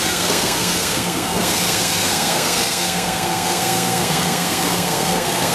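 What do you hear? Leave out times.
Aluminum cookware production-line machinery running, presses and conveyor belt together: a loud steady noise with a low hum and a thin steady whine over it.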